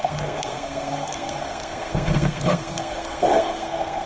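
Muffled underwater sound from a camera held beneath the sea surface: water sloshing and thudding against the camera housing as the snorkeler swims, with three dull thumps in the second half. A faint steady hum starts about a second in and runs on.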